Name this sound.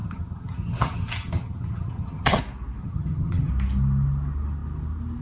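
playing cards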